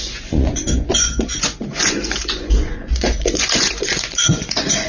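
A drinking glass clinking lightly again and again as it is handled and sipped from through a straw, with soft bumps and rustles.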